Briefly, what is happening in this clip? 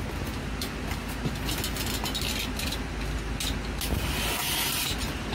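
Snap-off box cutter slitting the packing tape on a cardboard box, with light clicks and taps of the box being handled.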